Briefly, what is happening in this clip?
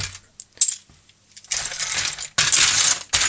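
Loose plastic Lego pieces and small toy figures clattering as hands rummage through them in a plastic tub. A few scattered clicks.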